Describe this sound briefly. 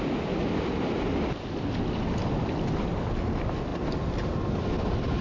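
Rough sea surf breaking and washing over rocks, with wind buffeting the microphone.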